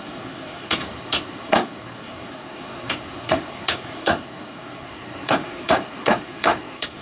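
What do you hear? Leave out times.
Machete chopping bamboo slats against a wooden chopping block.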